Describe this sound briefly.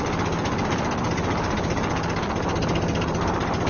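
Small outrigger fishing boat's engine running steadily under way: a loud, rapid, unchanging engine beat.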